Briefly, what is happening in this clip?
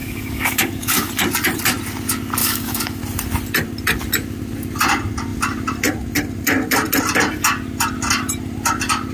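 Irregular clicks and light knocks from hands and tools working on the metal mounting frame and cable connectors under a solar panel array, over a steady low hum.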